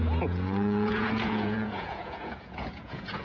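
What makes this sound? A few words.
car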